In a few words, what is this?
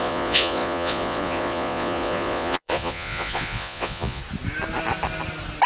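otter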